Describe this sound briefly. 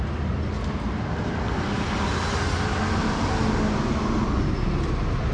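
Steady city street traffic noise, with a heavy vehicle's engine running at a steady low hum.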